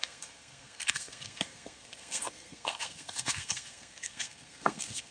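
Game cards being picked up and handled: soft, scattered clicks and light rustling of card stock in the hands.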